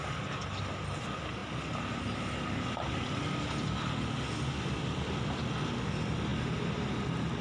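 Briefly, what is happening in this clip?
Diesel engine of an ALS intercity coach running steadily as it pulls in and stops.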